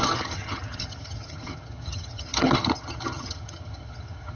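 Metal costume jewelry jingling and clinking as the pieces are handled and pulled from a pile: chains, beads and dangle earrings knocking together. One sharper clink comes about two and a half seconds in.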